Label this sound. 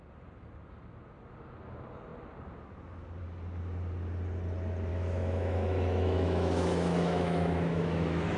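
traffic, bird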